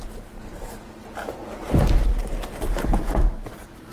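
Shrink-wrapped cardboard trading-card boxes being lifted out of a cardboard shipping case and set down in stacks: faint rustling, then a run of dull thumps and knocks about halfway through.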